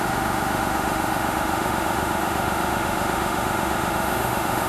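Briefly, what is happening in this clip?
MAX AK-7000AII air compressor running steadily.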